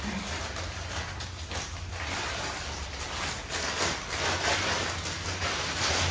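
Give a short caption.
Plastic poly mailer bag rustling and crinkling as it is pulled and torn open by hand, with irregular crackles throughout.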